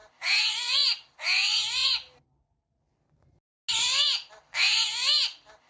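Meow-like animal calls repeated in quick runs, each call rising then falling in pitch, with a pause of about a second and a half in the middle.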